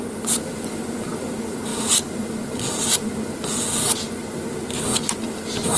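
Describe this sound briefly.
Pastel pencil flicking short strokes across paper to lay in single hairs.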